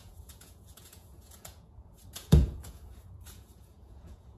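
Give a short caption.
Balls of pie dough in plastic wrap being handled, the wrap giving off light crinkles and rustles.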